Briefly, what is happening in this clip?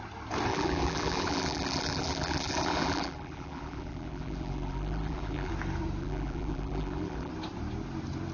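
Heavy diesel engines labouring up a steep hairpin bend under load, their pitch wavering as they pull.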